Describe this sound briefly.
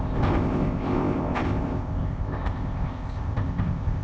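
Running noise heard inside a JR East E231-series commuter train's motor car: a steady rumble of wheels on rail with occasional sharp clacks.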